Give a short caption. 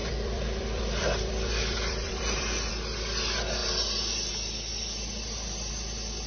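Carpet extractor's vacuum motor running steadily while its upholstery nozzle is drawn across a cloth car seat.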